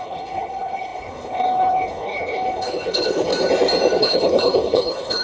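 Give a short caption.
LGB garden-scale model steam trains running on the track, a steady rolling rumble.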